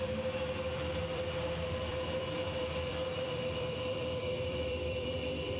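Dance-performance soundtrack of dense rumbling noise with one steady tone held over it; the tone cuts off about five and a half seconds in.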